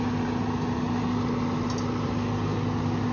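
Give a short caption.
Diesel tractor engine running steadily under load while pulling a plough through soil.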